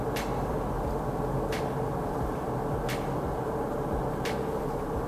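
Road and engine noise inside an Isuzu D-MAX pickup cruising along a highway: a steady low rumble and hum, with a faint click about every second and a half.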